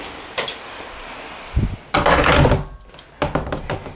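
An interior door being shut: a low thump just before the halfway point, then the loudest sound, the door swinging into its frame and latching, lasting under a second, with a few light clicks and knocks before and after.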